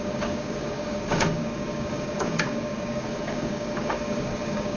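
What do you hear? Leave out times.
Mammography unit running with a steady electrical hum.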